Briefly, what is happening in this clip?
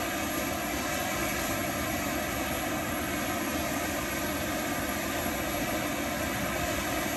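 Boeing 757's tail-mounted gas-turbine auxiliary power unit running steadily, a constant whine of several steady tones over a rushing exhaust.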